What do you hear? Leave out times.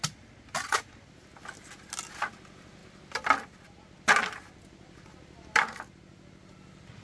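A series of sharp, irregular knocks and clacks of hard objects.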